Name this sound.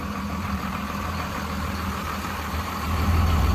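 engine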